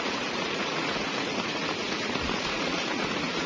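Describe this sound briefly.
Steady rain falling on a wet concrete lane and nearby roofs: an even hiss that hardly changes.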